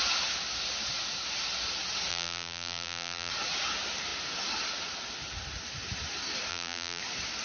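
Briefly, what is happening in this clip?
Heavy rain pouring down in a steady hiss.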